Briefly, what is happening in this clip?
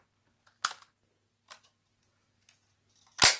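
Sharp, irregular clicks and clacks of the parts of a Cyma M4 airsoft rifle being worked by hand.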